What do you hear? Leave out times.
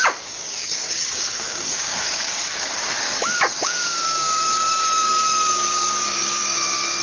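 Cordless power driver with an 8 mm socket backing out the main wiring-harness bolt on the engine computer. It runs in two spells of steady whining.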